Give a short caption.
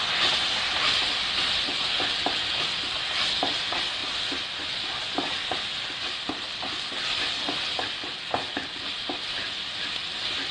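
Sliced onions and ground spices frying in oil in a non-stick pan while a spatula stirs them, with the sizzle and scattered light taps and scrapes of the spatula against the pan.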